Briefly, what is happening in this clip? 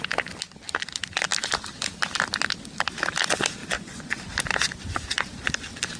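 Thin plastic cup being cut open with scissors and bent apart: irregular sharp crackling and snapping of the plastic.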